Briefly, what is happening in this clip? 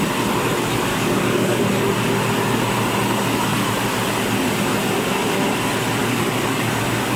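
Dispenser napkin paper folding machine running, a steady mechanical drone with a few fixed tones.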